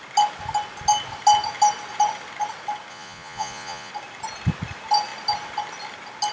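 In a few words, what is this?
bell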